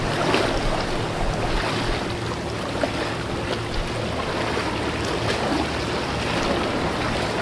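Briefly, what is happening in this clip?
Calm sea water lapping and sloshing against rocks in a narrow gully, coming in irregular surges.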